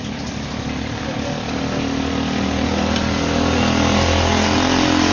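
A vehicle engine running, growing steadily louder.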